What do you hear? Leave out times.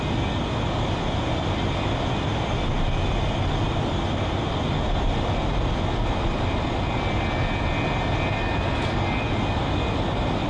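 Jet engines of an Avianca Airbus A320-family airliner climbing out after takeoff, with a whine slowly falling in pitch.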